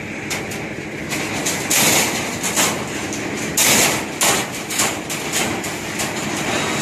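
Steel binding wire being twisted around rebar crossings: a run of sharp scrapes and clinks of wire on steel bars, the loudest about two and four seconds in.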